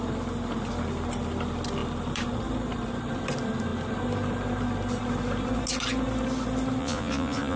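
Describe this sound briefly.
Flour dumplings (spinners) going into a pot of bean stew and being pushed into the broth with a metal ladle: soft wet squishes and sloshing of the stew, with a few light clinks of the ladle against the pot.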